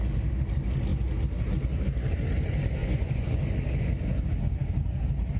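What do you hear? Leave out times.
T-bucket hot rod's open engine idling, a steady low rumble as the car creeps forward at walking pace.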